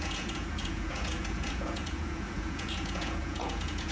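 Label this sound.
keyboard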